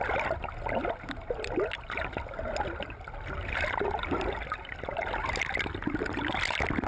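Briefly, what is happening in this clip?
Water gurgling and rushing against a camera held under the sea surface, loud and continuous with many short splashy rushes.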